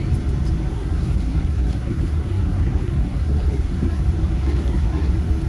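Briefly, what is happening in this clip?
Cabin sound of a Boeing 787-8 taxiing after landing: the steady low rumble of its GEnx-1B engines at idle and the airframe rolling over the taxiway, with a steady hum and a few faint clicks.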